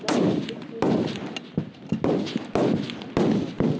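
Rifle fire from an F-Class match firing line: about eight sharp shots at uneven spacing from several rifles, each trailing off in a rolling echo.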